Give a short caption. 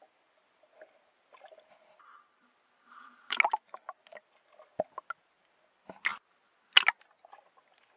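Water sloshing and gurgling around an action camera held underwater, with irregular sharp clicks and knocks scattered throughout.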